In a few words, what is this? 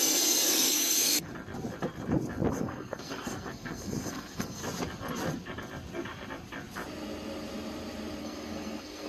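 power tool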